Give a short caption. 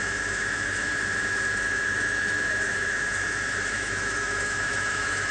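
Medium-speed wire EDM machine cutting a steel mould plate: a steady high whine from the wire drive over the hiss of milky coolant pouring onto the cut, with a low hum underneath.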